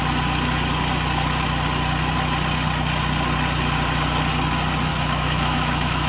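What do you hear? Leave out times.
Woodland Mills HM122 portable bandsaw mill running, its gas engine at a steady speed as the band blade saws through a log.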